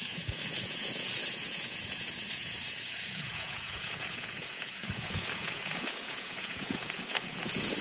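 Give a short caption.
Diced fat frying in a wide steel pan over a wood fire: a dense, steady sizzle with small crackles.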